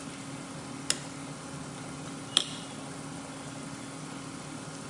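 Two sharp clinks of a metal spoon against a ceramic serving bowl, about a second and two and a half seconds in, over a steady low hum.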